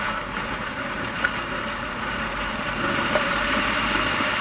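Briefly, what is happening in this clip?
Steady wind rush over a camera mounted on a hang glider in flight, with a faint steady whine and a few small clicks.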